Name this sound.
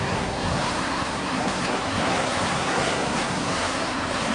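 noise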